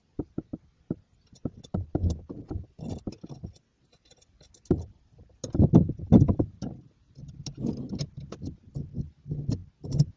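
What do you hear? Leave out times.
Steel bicycle crank-axle parts (axle, bearing cups and ball-bearing retainers) being handled and fitted together on a wooden table: scattered metallic clinks, rattles and knocks in short bursts, with silent pauses between.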